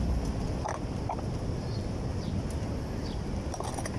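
Mountain bike rolling over paving tiles: a steady low rumble of tyres and wind on the microphone, with a few short sharp ticks about a second in and near the end.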